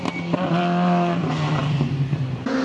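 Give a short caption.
A Peugeot 208 rally car's engine revving hard at racing pace, its pitch climbing and dropping again and again as it shifts gears and brakes for corners. The sound breaks off abruptly a couple of times as the shot changes.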